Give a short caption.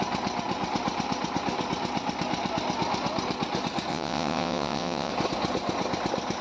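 Tractor diesel engines running under heavy load in a chained tug-of-war pull, with a rapid, even beat of engine firing.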